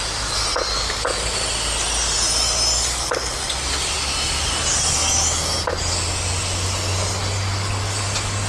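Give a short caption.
Electric mini RC cars racing: faint high motor whine that swells and fades over a steady low hum, with about seven sharp clicks or knocks scattered through.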